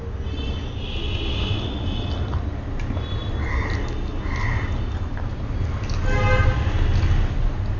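Wet squishing and dripping of rice being mixed with curry by hand on a steel plate, with chewing and mouth sounds and a few short squeaky wet sounds, the loudest about two-thirds of the way through.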